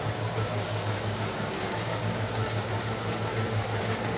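Electric model train locomotive running past on metal track, its motor whirring with a steady low hum.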